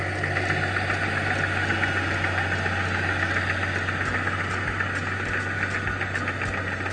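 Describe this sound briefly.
Crawler tractor's diesel engine running steadily as it tills a flooded paddy field.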